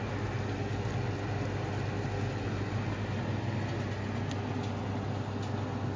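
Steady low electrical hum with a faint hiss from running kitchen appliances, with a couple of light clicks about four and a half seconds in.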